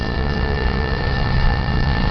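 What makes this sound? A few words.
crossing bell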